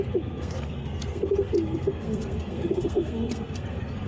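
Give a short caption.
Domestic pigeon cooing in short, low phrases, about five of them, with a steady low hum underneath.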